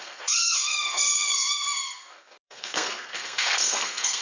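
Siberian husky giving a high, wavering howl-like vocalisation for about two seconds. After a brief break, a husky chews a plastic bottle: dense irregular crinkling and crackling of the plastic.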